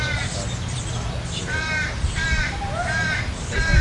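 A crow cawing repeatedly: one caw at the start, then a run of four caws about half a second apart from about two seconds in.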